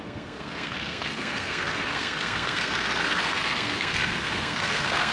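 Land Rover Defender driving up a wet, muddy track toward the listener, its engine and tyres on the mud growing steadily louder as it approaches.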